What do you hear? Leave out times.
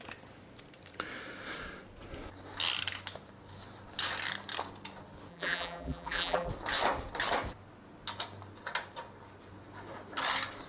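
Hand ratchet wrench clicking in short runs as bolts are backed out.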